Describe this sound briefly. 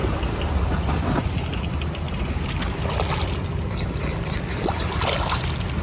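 Wind on the microphone and water sloshing against an inflatable boat.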